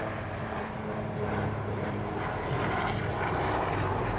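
Plane flying overhead: a steady engine drone that grows a little louder.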